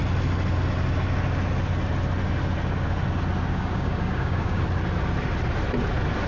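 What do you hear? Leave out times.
MAN 26.440 truck's straight-six diesel idling steadily, heard from inside the cab.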